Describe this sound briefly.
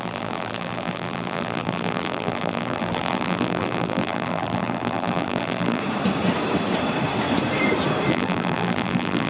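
Costa Verde Express passenger coaches rolling past on metre-gauge FEVE track: a steady wheel rumble with clickety-clack over the rail joints.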